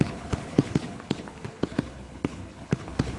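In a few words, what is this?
fireworks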